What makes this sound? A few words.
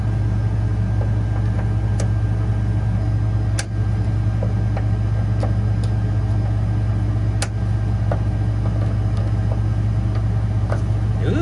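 refrigeration unit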